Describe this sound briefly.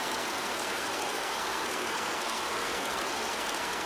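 Multi-needle computerised embroidery machine running steadily as it stitches, a continuous mechanical hum with faint repeated ticking.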